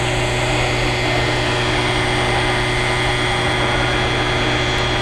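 A steady low hum with faint, even high-pitched tones over it; no distinct events.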